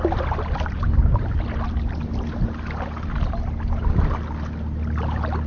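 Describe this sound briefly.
A boat engine drones steadily at an even pitch, with water sounds and a few low thumps.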